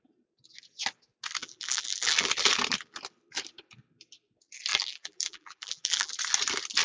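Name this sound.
card packs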